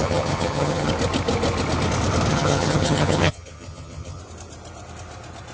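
Isuzu 6HK1 six-cylinder diesel engine running steadily on a test stand just after start-up, with a faint steady whine. About three seconds in, the sound drops sharply to a much quieter steady engine hum.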